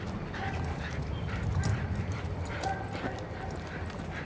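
Footsteps of a walker and a Staffordshire bull terrier on a lead on a leaf-strewn earth path, at a steady walking pace of about two steps a second.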